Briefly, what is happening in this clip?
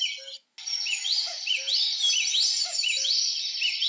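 Common cuckoo calling its repeated two-note 'cuck-oo', a higher note dropping to a lower one, over a busy chorus of other songbirds' quick rising whistles.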